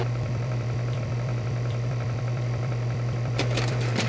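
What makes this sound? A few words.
spitting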